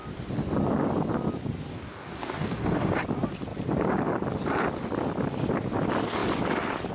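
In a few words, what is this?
wind noise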